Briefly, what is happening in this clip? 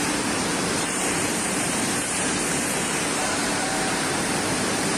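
ERW steel tube mill running in production: a loud, steady mechanical din with a steady hum under it.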